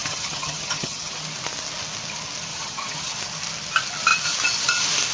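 Onion and sauce mixture sizzling in a hot wok while a stainless steel spatula scrapes and taps against the pan. About three and a half seconds in, more brown seasoning liquid is poured in, and the sizzle grows louder with a cluster of ticks.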